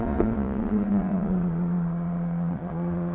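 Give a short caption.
BMW S 1000 XR's inline-four engine through a Cobra slip-on exhaust with the dB killer removed, under way. The revs climb and drop through several gear changes, with sharp cracks at some of the upshifts.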